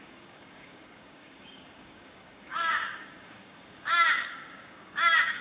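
Laughing kookaburras calling in three short, loud bursts about a second apart, each a harsh, rapid chuckle of repeated notes.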